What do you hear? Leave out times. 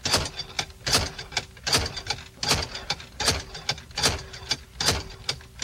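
Slide hammer being rapped repeatedly to yank a Ford ignition lock cylinder out of the steering column.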